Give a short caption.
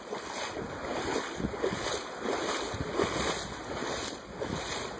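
Footsteps splashing and sloshing through shallow, muddy river water while wading, in a steady rhythm, over the rush of the water and wind buffeting the microphone.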